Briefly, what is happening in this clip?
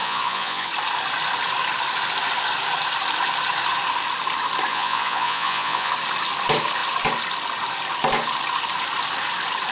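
Kitchen faucet running in a steady stream onto an African grey parrot and into a stainless steel sink.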